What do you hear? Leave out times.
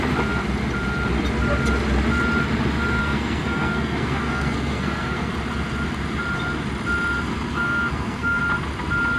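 Heavy construction machinery engines running steadily.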